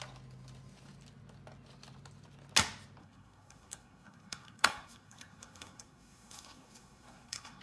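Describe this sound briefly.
Irregular sharp plastic clicks and taps from wire connectors and parts being worked loose inside a robot vacuum's opened plastic housing.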